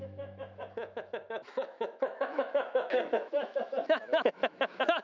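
Laughter in a rapid, even run of short 'ha-ha-ha' pulses, about five a second, growing louder as it goes.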